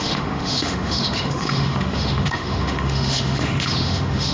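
Tennis ball struck by rackets in a rally: three sharp hits about two to two and a half seconds apart, with fainter knocks between them. Birds chirp throughout.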